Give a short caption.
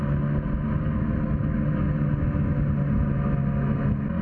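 Motorcycle engine and exhaust heard from a camera mounted on the moving bike, with wind noise.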